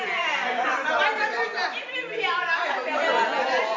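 Group chatter: several young men and women talking over one another at once, too tangled to pick out words.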